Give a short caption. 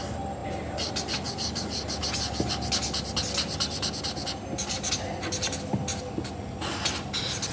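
Felt-tip marker nib scratching across paper in runs of quick, short back-and-forth strokes with brief pauses, colouring in small filled areas.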